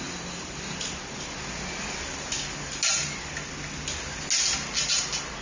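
Metal laptop-tray parts of a monitor arm stand being handled on a workbench: a few sharp clicks and knocks, the loudest about three seconds in and three quick ones near the end, over a steady background noise.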